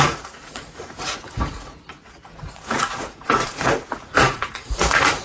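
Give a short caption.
Irregular knocks and clatters.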